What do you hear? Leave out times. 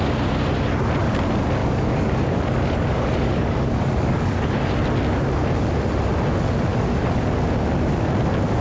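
Harley-Davidson Roadster's 1202 cc V-twin engine running with a steady note while riding at road speed, mixed with heavy wind noise on the helmet-mounted microphone.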